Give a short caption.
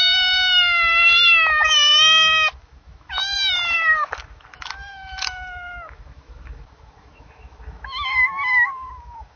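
Thin stray kittens meowing: five long, high-pitched meows.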